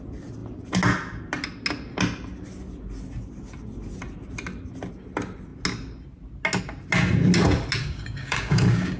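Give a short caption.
Irregular clicks, taps and scrapes of a hand screwdriver working on the metal frame and heatsinks inside a Wi-Fi router being taken apart, with parts knocked and shifted between the clusters of clicks.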